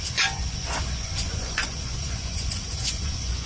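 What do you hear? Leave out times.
Small knife peeling raw potatoes by hand: quiet scraping with a few sharp clicks.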